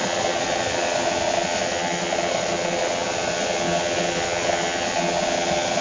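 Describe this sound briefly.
Hair dryer running steadily: an even, unbroken whoosh of the fan and blown air.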